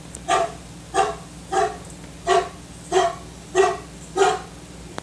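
Large dog barking in a steady rhythm, about ten single barks, roughly one every two-thirds of a second.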